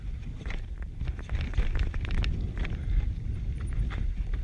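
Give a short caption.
Giant Full-E+ Pro electric mountain bike riding down a dirt singletrack: a steady low rumble from the tyres on the trail, with frequent clicks and rattles from the bike as it goes over bumps.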